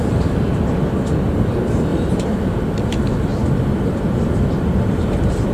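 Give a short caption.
Steady low rumble of a Shinkansen bullet train heard from inside the passenger cabin while it moves at low speed past a platform.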